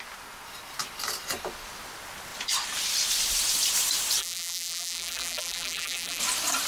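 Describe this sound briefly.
Tap water running and splashing through a stainless mesh strainer of rice into a sink as the rice is rinsed.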